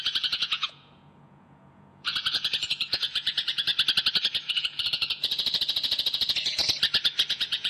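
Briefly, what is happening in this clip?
Sparrows chattering in long, very fast runs of loud chirps, the dense harsh calling of sparrows fighting.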